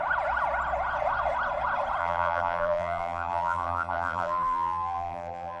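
Ambulance siren, its pitch sweeping rapidly up and down about four times a second, then changing about two and a half seconds in to slower rising and falling sweeps. A low rumble runs beneath, and the siren fades near the end.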